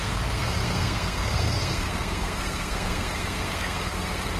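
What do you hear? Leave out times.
Formula Offroad car engine running, with a steady low drone.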